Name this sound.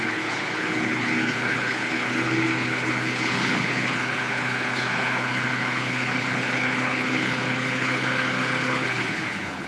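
car engine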